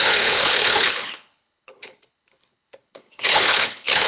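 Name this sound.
impact wrench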